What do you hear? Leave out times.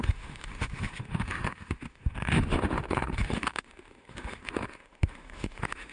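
Fabric rustling and rubbing right against the camera, in loud irregular bursts with sharp clicks and knocks of handling noise.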